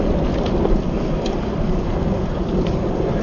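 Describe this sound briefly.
Bicycle rolling along an asphalt trail: a steady rush of tyre and wind noise.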